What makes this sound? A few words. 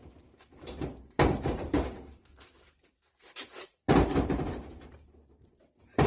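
rubble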